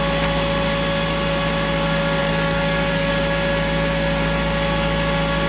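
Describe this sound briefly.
Compact tractor engine running at a steady speed, an even hum with a constant whine over it and no change in pitch throughout.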